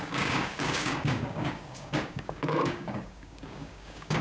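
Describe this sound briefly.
Footsteps and the rustle of clothing and a handheld camera as a person walks through the rooms.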